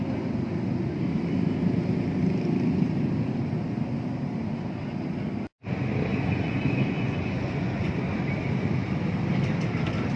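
Steady din of road traffic and street bustle, which cuts out for an instant about halfway through.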